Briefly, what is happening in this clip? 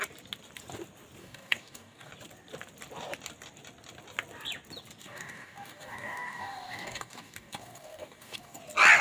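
A flock of house crows feeding, giving scattered harsh caws and shorter calls, with short sharp clicks between them.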